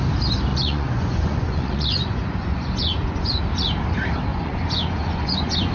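Small birds chirping: short, high, falling chirps, about two a second, over a low steady rumble.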